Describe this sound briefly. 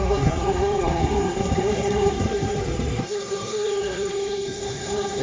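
CNC spindle whining at a steady pitch as an engraving bit mills copper off a circuit board.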